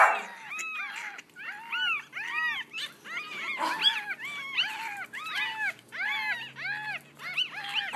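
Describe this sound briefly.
Week-old Yorkshire terrier puppies crying and whimpering.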